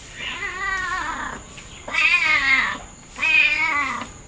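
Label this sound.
cat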